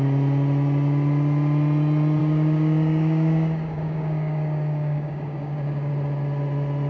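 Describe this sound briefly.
BMW S1000XR's inline-four engine pulling in sixth gear at low rpm, its pitch rising and falling slowly several times as the throttle is opened and eased.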